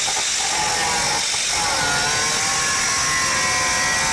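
Angle grinder with an iron-cutting disc cutting through a sunmica laminate plate: a loud, steady whine whose pitch dips and wavers as the blade bites.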